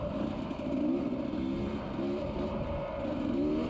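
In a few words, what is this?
dirt bike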